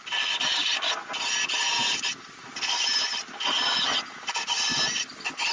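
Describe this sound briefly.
Cordless drill running in bursts as it drills into the corners of a wooden subwoofer cabinet.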